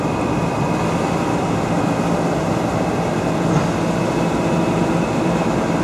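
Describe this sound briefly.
Steady machinery hum with a constant low tone and a fainter high whine.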